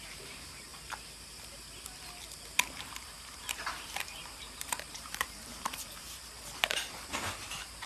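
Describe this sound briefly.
Dog chewing and crunching raw fish bones.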